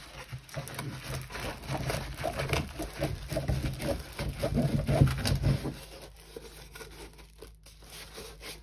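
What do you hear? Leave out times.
Plastic-film-covered diamond painting canvas crinkling and rustling as it is unrolled and handled.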